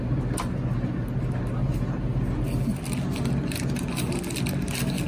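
A screwdriver and a small scooter brake light switch being handled by hand: one sharp click about half a second in, then a run of light clicks and rustling from about halfway through, over a steady low hum.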